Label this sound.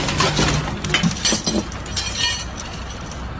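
broken glass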